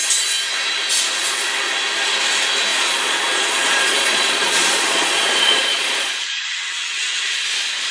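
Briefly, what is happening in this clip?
Freight cars of a long manifest train rolling past: steel wheels running and clattering over the rails, with thin, steady high-pitched squeals from the wheels on the rails.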